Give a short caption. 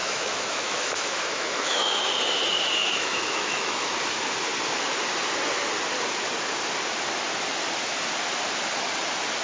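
Mountain stream rushing and cascading over boulders, a steady even rush of water.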